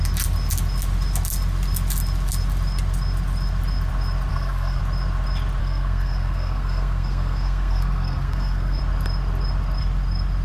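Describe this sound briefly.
A cricket chirps steadily in a high, evenly repeated pulse over a constant low hum.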